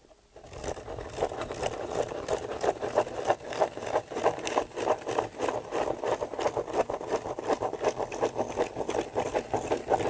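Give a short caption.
Pen scratching on paper as a plastic Spirograph gear is wheeled round inside its toothed ring.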